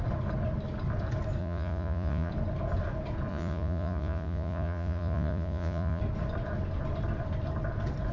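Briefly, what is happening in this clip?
Belt-driven Drummond lathe running at a reduced speed while a hand-ground square-threading tool cuts an internal thread in a bronze nut: a steady mechanical hum with a held tone over a low rumble.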